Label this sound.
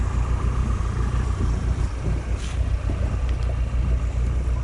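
car engine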